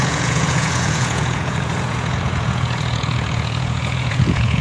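An engine running steadily at idle, a low even hum, with a steady hiss over it.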